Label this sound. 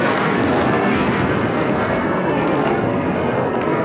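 jet aircraft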